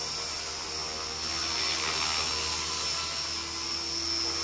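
JR Forza 450 electric RC helicopter hovering: a steady motor whine and rotor hum that swells slightly in the middle.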